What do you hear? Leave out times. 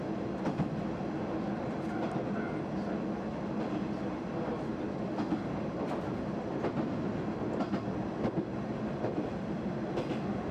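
Kantō Railway KiHa 350 diesel railcar under way, heard from inside the cab. The old DMH17 diesel engine drones steadily under wheel and rail-joint clickety-clack, with sharp clicks scattered through.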